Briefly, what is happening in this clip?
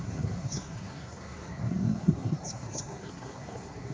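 Short, high, downward-slurred chirps of white-cheeked starlings, a dozen or so scattered at irregular intervals.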